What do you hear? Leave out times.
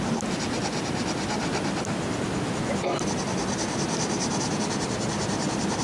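Colour pencil shading on paper: a steady, faint scratching. Several sharp clicks come at intervals.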